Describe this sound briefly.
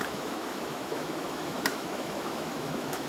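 A shallow, rocky river rushing steadily over stones.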